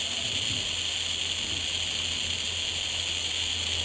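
Steady hiss from a 433 MHz superregenerative data receiver module, played through a small speaker by a one-transistor amplifier. This is the receiver's open noise with no carrier present to quiet it.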